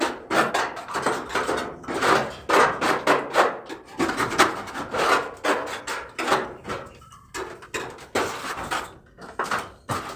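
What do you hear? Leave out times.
Homemade hand scraper rasping across the loft floor in quick repeated strokes, scraping off dried pigeon droppings, with a few short pauses.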